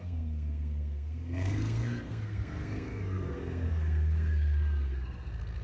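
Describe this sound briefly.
Lada Niva's engine revving as it drives over sand, heard from inside the cabin, the revs swelling and dropping back.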